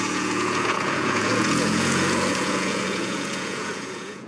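A motor vehicle passing: a steady engine note under a wide rushing hiss that swells to a peak about two seconds in and then fades. The hiss cuts off abruptly near the end.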